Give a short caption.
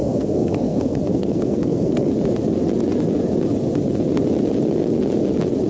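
Steady low rushing noise from the outdoor camera's microphone.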